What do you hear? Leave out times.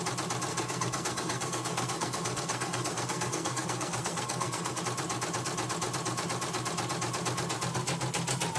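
CNY portable computerised embroidery machine stitching a test design, the needle running a fast, even string of stitches without stopping.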